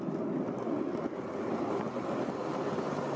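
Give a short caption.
Lionel Polar Express toy train running steadily around its track: a continuous whir and rumble of the electric motor and wheels on the rails, with faint scattered clicks. It is heard close up, from a camera riding with the train.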